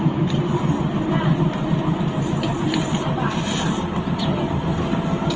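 Docklands Light Railway train running between stations, heard from inside the carriage: a steady low rumble with a few faint clicks.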